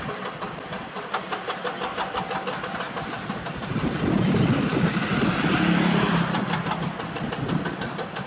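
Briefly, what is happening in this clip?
Komatsu PC200 hydraulic excavators' diesel engines running as the machines dig.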